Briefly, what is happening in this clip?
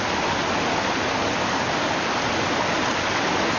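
Mountain stream rushing and splashing over rocks and small cascades, a steady rush of water.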